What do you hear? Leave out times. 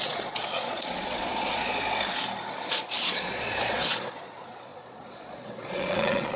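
Ford Kuga SUV driving over snow, slush and frozen ruts, its tyres crunching and scraping in uneven stretches.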